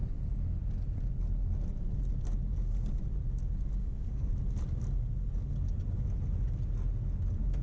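Car driving on a gravel road, heard from inside the cabin: a steady low rumble of tyres and engine, with a few faint ticks.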